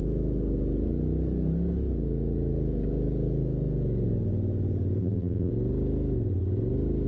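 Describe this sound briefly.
Side-by-side UTV engine at low revs, its pitch rising and falling as the machine crawls over rocks.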